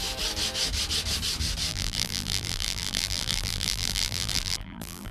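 A plastic strip is hand-sanded on a sheet of sandpaper laid flat, rubbed back and forth in quick, even strokes of about six a second. The strokes stop shortly before the end.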